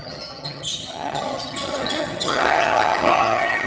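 Basketball bouncing and sneakers squeaking on a hardwood court, with voices shouting from about a second in that grow into louder cheering from about two and a half seconds.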